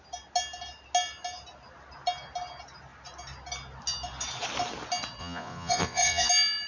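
Bells worn by grazing sheep clanking irregularly, several short metallic rings a second, growing busier toward the end. A brief rush of noise about halfway through and a single sharp click near the end.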